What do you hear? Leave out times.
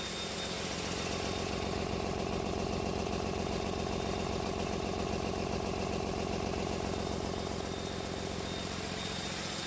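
2009 Cummins ISB 6.7-litre inline-six turbo-diesel engine running steadily at idle on a test stand.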